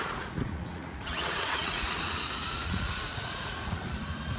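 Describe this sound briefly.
Electric radio-controlled car's motor whining: a short rising burst.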